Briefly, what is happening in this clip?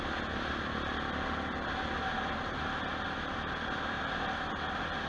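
Motorcycle engine running while riding. It eases off and goes quieter.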